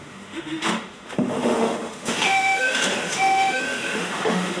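Train door chime on a Keio Inokashira Line 1000 series car: two identical short beeps about a second apart, among knocks and clatter from the sliding doors and car body as the doors get ready to close at a station.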